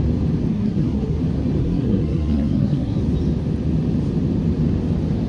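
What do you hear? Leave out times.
Jet airliner cabin noise in flight: a steady low rumble of engine and airflow noise heard inside the passenger cabin.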